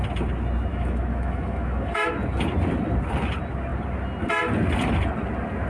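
Volvo coach driving at speed, heard from inside the cabin as a steady low drone of engine and road, with two short horn toots about two and a half seconds apart as it passes a slower bus.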